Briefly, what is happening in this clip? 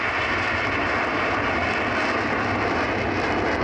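Fixed-wing aircraft flying past with its engine running loudly.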